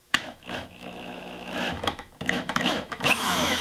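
Cordless drill running in two bursts, driving fasteners into a wooden block, with a sharp click just before the first burst.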